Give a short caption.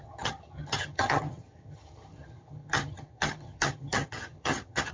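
Knife slicing a tomato directly on a stone countertop.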